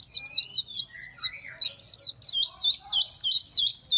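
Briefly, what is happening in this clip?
Small songbirds singing.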